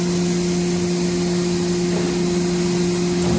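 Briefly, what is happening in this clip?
Two-lane N-fold hand towel making machine running steadily: a loud, even hum with a constant mechanical rushing noise.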